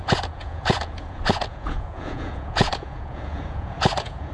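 Airsoft gun firing single shots: about five sharp cracks spaced irregularly, over a steady low rumble.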